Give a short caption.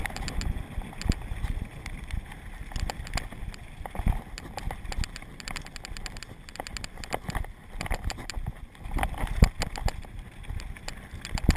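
Mountain bike riding fast down a rough dirt trail: the bike clatters and knocks irregularly as the wheels hit bumps, over a steady low rumble.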